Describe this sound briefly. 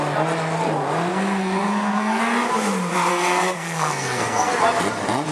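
Alpine rally car's engine revving hard and dropping back again and again as it accelerates and brakes between slalom gates.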